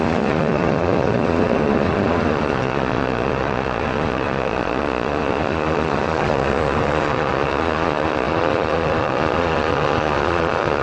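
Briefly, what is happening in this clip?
Diesel shunting locomotive KD55 103 running under load as it pulls a string of loaded tank wagons away and past, its engine drone continuous.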